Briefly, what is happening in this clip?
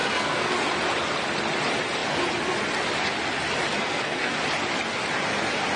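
Spa whirlpool's water jets churning and bubbling the pool water, a steady rushing noise.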